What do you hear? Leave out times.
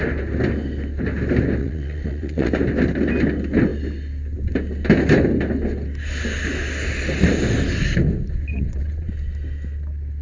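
Fire overhaul: a pike pole prying and tearing off metal siding.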